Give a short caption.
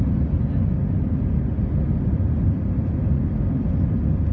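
Steady low jet-engine and airflow noise heard inside a jet airliner's cabin as it climbs after takeoff.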